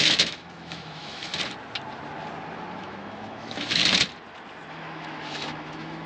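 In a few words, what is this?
roll-up door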